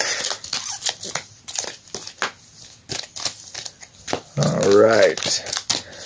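Foil Pokémon booster-pack wrappers crinkling as sealed packs are handled and laid down one after another, a quick run of short crackles. A voice is heard briefly near the end.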